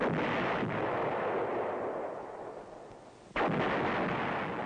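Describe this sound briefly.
Artillery fire.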